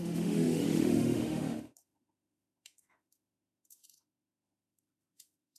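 Foam sponge being squeezed and rubbed by hand close to the microphone, a loud crunchy squeaking that stops abruptly about one and a half seconds in. Then a few faint snips of scissors cutting the foam.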